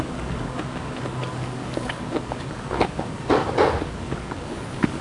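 Close-up eating sounds: chewing and small mouth clicks, with louder slurps of spicy noodle soup sipped from a ceramic spoon about three to four seconds in.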